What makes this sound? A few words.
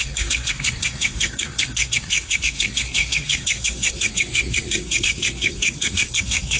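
nestling bird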